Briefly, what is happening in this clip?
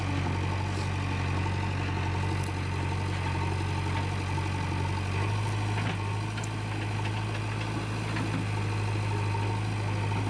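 JCB backhoe loader's diesel engine running steadily while the backhoe arm digs.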